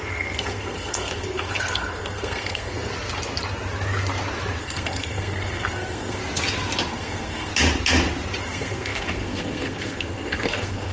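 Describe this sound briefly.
Half-boiled basmati rice being scooped out of its boiling water with a plastic strainer, the water draining and splashing back into the pot.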